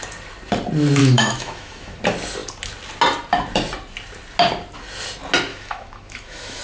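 Metal serving utensils clinking and scraping against a glass salad bowl and a ceramic bowl as salad and dal are served, in a scattered series of sharp clicks.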